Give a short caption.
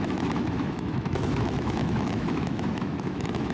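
Dense barrage of aerial firework shells from a professional display, bursting in rapid succession so the bangs and crackles run together into a steady roar with no pauses.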